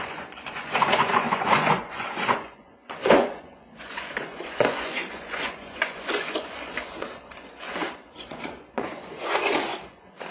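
A cardboard packaging insert being handled and shifted on a wooden floor, with plastic mount parts being pulled from it: a series of irregular scrapes and rustles with a few sharper knocks.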